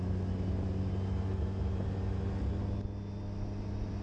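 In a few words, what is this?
UTV engine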